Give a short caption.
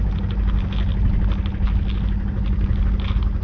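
An engine running steadily with an even, low-pitched drone.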